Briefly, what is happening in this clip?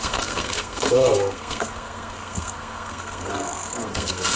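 Indistinct voice in several short bursts, mixed with crinkling and sharp clicking handling noises, over quiet room tone.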